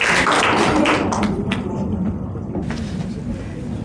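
Audience applause dying away over the first second or so, leaving a few scattered claps and taps in a quiet hall.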